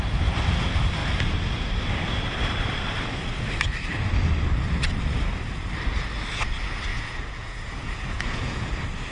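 Speedboat under way towing an inflatable ride, its engine and wake rushing under heavy wind buffeting on the microphone. A few sharp ticks come at uneven intervals.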